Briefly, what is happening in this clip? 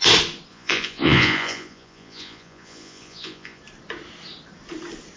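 Screwdriver working a tight T25 Torx screw on a Harley-Davidson Road King's handlebar switch housing.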